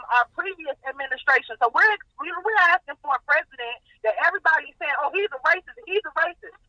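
A person talking steadily over a telephone line, the voice thin and narrow-band.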